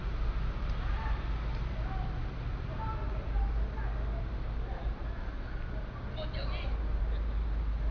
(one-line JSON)
{"title": "金山面公園, Hsinchu City - Walking in the park", "date": "2017-09-27 14:48:00", "description": "Walking in the park, Binaural recordings, Sony PCM D100+ Soundman OKM II", "latitude": "24.78", "longitude": "121.02", "altitude": "92", "timezone": "Asia/Taipei"}